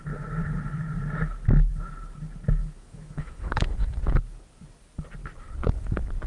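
Handling noise on the camera: a gloved hand knocking and rubbing against the camera body, with a sharp knock about one and a half seconds in and bursts of taps and scrapes after it.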